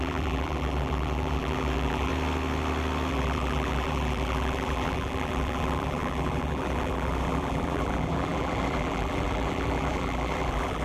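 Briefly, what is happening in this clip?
Paramotor engine and propeller running steadily behind the pilot in flight.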